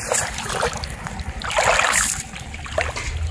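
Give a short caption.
Shallow water splashing and sloshing in a flooded rice paddy, in uneven bursts.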